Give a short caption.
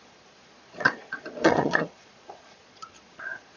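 Light metallic clicks and rattles of a small steel AUBI window-fitting gearbox handled by hand as a square steel bar is fitted into its hub, freshly reassembled after repair. The clicks come in scattered bunches.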